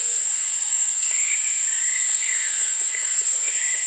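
Steady high-pitched drone of insects in tropical vegetation, with faint short whistled calls scattered through it, several falling in pitch.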